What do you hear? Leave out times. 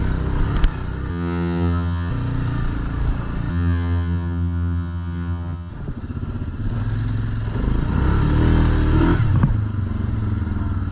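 ATV engine running as the quad is ridden over a rough trail, its revs rising and falling with the throttle, with a few knocks from the machine over bumps.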